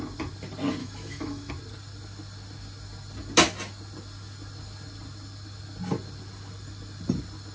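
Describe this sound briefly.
Scattered kitchen knocks and clatters of utensils and dishes.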